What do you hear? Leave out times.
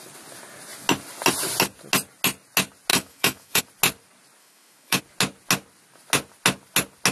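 Hammer tapping a seal driver to drive a new seal into the input shaft housing of a Massey Ferguson Multi Power transmission.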